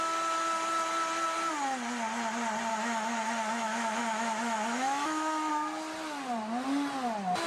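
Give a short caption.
Kuvings SV500 high-powered vacuum blender's 1700-watt motor blending fruit and ice.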